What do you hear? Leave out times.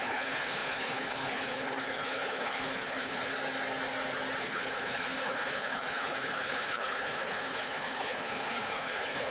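Wavytalk ionic hair dryer running continuously on very high heat, blowing through wet hair: an even rush of air over a steady motor hum.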